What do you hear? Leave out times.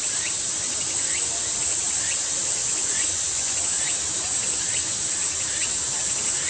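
Insects chirring in a steady high-pitched chorus.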